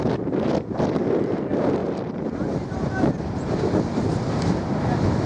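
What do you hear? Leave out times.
Wind buffeting the camera microphone in uneven gusts, with distant voices of players and spectators underneath.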